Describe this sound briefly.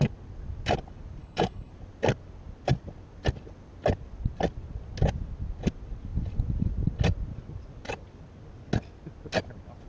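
Hand-cranked ice auger boring through lake ice.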